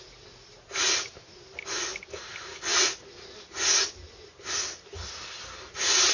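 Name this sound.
breathing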